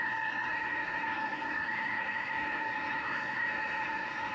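Thermomix TM6 motor running with a steady whine, whisking egg whites into meringue.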